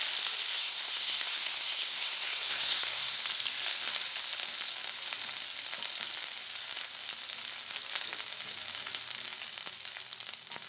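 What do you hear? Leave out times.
Minced garlic sizzling in hot oil in a non-stick wok, stirred with a wooden spatula.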